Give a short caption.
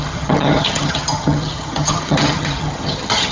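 Wooden picture frame being handled and laid on a plastic folding table: scattered knocks and clicks of wood against the tabletop and of the backing board, at irregular intervals.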